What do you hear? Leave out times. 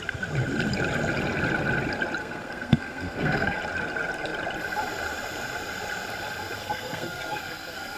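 Scuba diver breathing through a regulator underwater.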